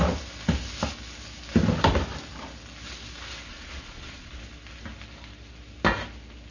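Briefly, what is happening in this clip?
Fried rice with beans and corn sizzling in a skillet while a spatula stirs and scrapes it, with scattered knocks of the spatula against the pan.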